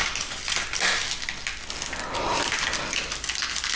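Packaging on a trading-card repack box crinkling and tearing as it is sliced and pulled open, with a sharp snap at the start and another about a second in.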